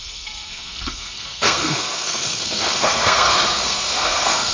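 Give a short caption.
Scattered light clicks and knocks over a low rumble.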